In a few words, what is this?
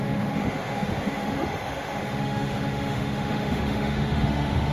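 tractor engine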